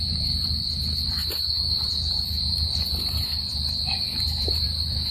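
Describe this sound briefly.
Steady high drone of evening insects, with a low rumble beneath it. A few short rising squeaks from young macaques come through, the clearest a quick upward squeal late on.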